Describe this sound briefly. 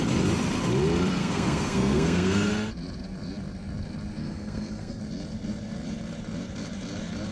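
Several small two-stroke motorcycle engines idling and revving close by, their pitch rising and falling repeatedly.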